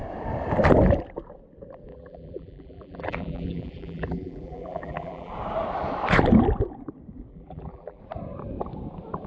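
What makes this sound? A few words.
sea waves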